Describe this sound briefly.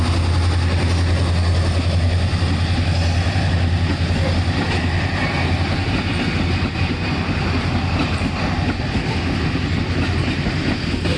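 GMU-30 diesel-electric locomotive hauling a coal freight train.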